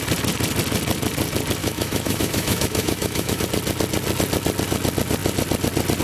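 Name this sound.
go-kart engine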